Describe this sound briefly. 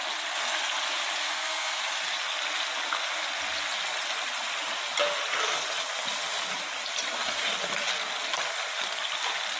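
Corn-flour-coated potato pieces deep-frying in a pan of hot oil.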